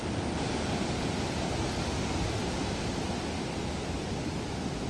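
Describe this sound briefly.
Ocean surf on a sandy beach: a steady, even rushing noise with no separate wave crashes standing out.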